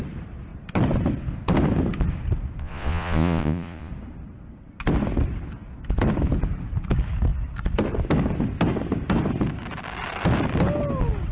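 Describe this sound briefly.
Aerial fireworks shells bursting overhead in a dense barrage of loud booms in quick succession.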